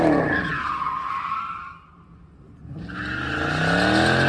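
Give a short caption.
Dodge Charger 392 Scat Pack's 6.4-litre HEMI V8 revving hard as the rear tyres spin and squeal in a smoky donut.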